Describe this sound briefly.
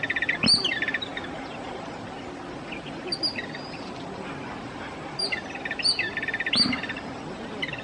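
Jungle babblers calling.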